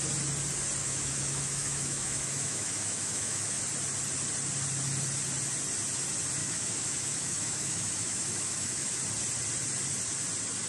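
Torrential rain pouring down, a steady dense hiss with a faint low hum underneath. It cuts off suddenly near the end.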